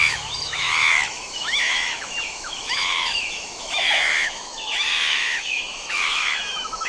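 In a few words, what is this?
chimpanzee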